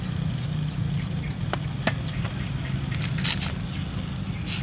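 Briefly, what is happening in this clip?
Knife peeling green bananas: scattered faint clicks and scrapes of the blade cutting through the skin.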